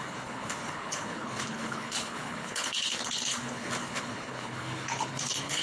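Two bursts of quick clicking and rattling, a little before the middle and again near the end, as a puppy scrabbles on a tile floor and knocks at a small toy cockroach. A faint low hum runs under them.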